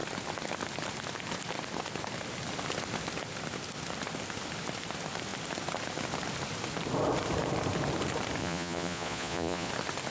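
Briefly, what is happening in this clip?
A hailstorm: hail falling steadily and hitting the tent fabric and the ground around it, a dense, even clatter.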